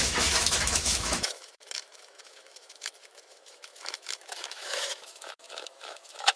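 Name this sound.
footsteps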